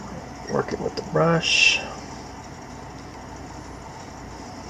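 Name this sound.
air blower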